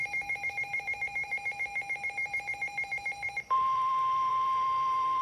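Midland WR-300 weather radio's alert beeping rapidly, about eight beeps a second. About three and a half seconds in it switches to the steady single-pitch NOAA Weather Radio warning alarm tone, which signals that a warning broadcast is starting.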